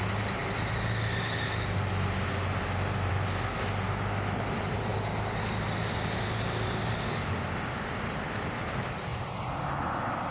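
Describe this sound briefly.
New York City Transit bus pulling away across the intersection.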